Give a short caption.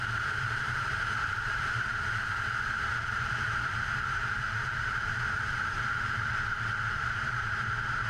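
Steady rushing noise of travel at speed over snow on an action camera. It holds one unchanging pitch, with a low rumble under it, throughout.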